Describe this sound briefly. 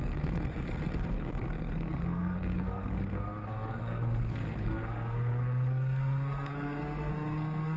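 Racing kart's two-stroke engine heard onboard at full race pace.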